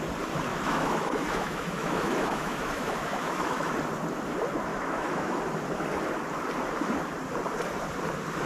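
Small waves washing gently onto a sandy beach: a soft, steady hiss of surf that swells slightly every few seconds.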